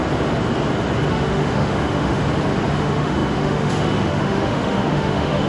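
Steady hum and rumble of shinkansen trains standing at a covered station platform, with one faint click about two-thirds of the way through.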